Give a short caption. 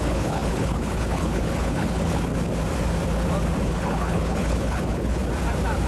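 Boat engine running steadily with a low drone, under a rushing noise of wind and water as the boat moves along.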